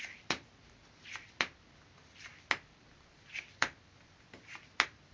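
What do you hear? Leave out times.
Tarot cards being drawn one by one from a deck fanned across a table: a soft slide of card against card.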